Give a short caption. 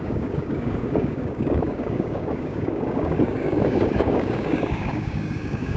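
Strong wind blowing across the phone's microphone, a continuous rough rumble that swells and eases, with vehicle engines running underneath it.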